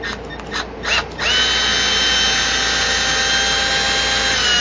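Cordless drill running at a steady speed for about three and a half seconds, starting about one and a half seconds in; its whine dips slightly just as it stops. A few small handling clicks come before it.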